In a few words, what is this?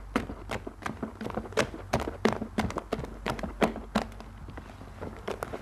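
foam paste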